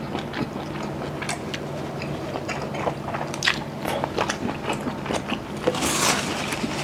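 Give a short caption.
Close-up eating sounds of steamed seafood: scattered bites, crunches and wet chewing.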